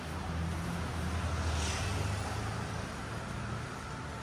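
A motor vehicle engine running close by, a steady low rumble over street noise. It swells about two seconds in, then eases off.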